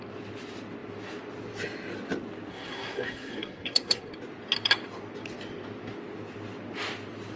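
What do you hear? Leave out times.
Wrench working the brass fitting of a coolant temperature sensor: a few sharp metal clicks and several short scrapes as the wrench is turned and reset on the nut, over a steady low hum.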